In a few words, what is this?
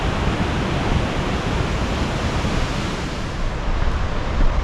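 rushing noise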